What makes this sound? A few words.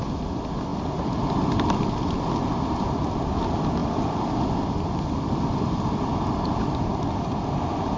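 engine noise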